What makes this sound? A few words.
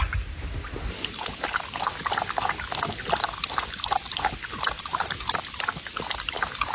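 dog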